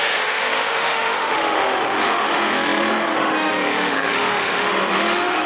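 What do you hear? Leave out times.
Formula Offroad buggy's engine held at high revs as it climbs a steep sand hill.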